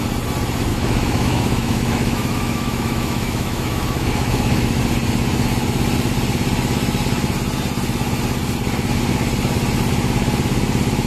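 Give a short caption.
Band sawmill running steadily: a constant machine drone with a held hum that does not change.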